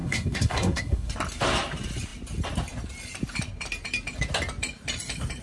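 Fired clay bricks clinking and knocking against each other as they are picked up and handled from a pile, in quick irregular clicks with a short scrape about one and a half seconds in.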